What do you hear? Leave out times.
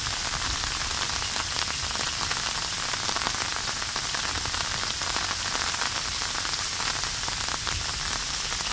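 Steady heavy rain falling on grass and muddy floodwater, with a low, uneven rumble of wind gusting on the microphone.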